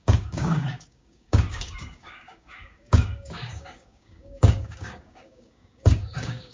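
A small dog barking, about six sharp barks evenly spaced roughly a second and a half apart.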